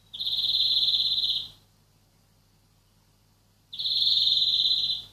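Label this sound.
greenfinch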